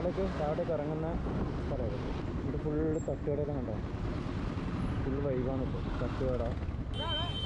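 A man talking over the steady low rumble of a motorcycle riding in traffic, with road and wind noise. A thin high steady tone comes in near the end.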